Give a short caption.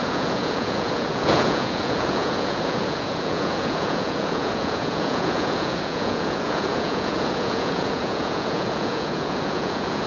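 Steady rush of wind and road noise from a car driving at road speed.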